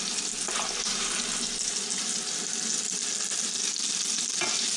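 Egg-washed, flour-dredged pieces of black drum fillet frying: a steady sizzle with fine crackling.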